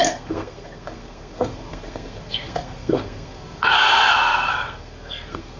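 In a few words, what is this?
person drinking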